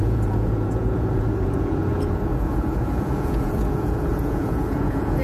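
Road and engine rumble heard inside the cabin of a moving car: a steady low rumble with a low hum that fades about halfway through and a faint tone slowly rising in pitch.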